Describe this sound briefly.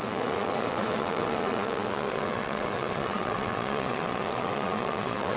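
Small commercial refrigeration unit running steadily while it is charged with refrigerant, its compressor giving a continuous hum with a few steady tones.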